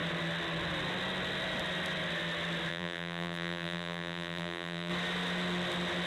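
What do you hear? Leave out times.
Multirotor drone's electric motors and propellers droning steadily, heard from a camera mounted on the craft itself. The pitch wavers slightly a few times as the throttle changes.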